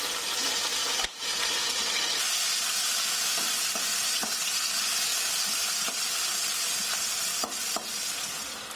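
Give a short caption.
Food frying in a wok over a wood fire: a steady, loud sizzle, with a metal spatula stirring and scraping in the pan.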